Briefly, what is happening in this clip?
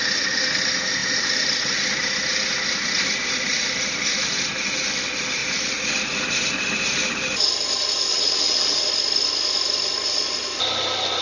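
Small metal lathe running while its cutting tool turns a wooden pawn, with a steady motor whine and the sound of the tool cutting into the wood. The sound comes in several cut-together stretches, each with its own steady pitch.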